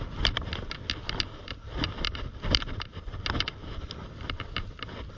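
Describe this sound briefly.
Wind rushing over the camera microphone during a fast descent on snow, with a steady hiss of sliding.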